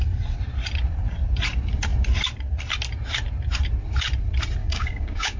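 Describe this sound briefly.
Aluminium microscope stand parts being handled and screwed together by hand.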